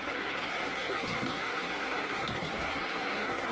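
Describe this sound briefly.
A knife sawing through the crisp crackling skin of a roast porchetta roll.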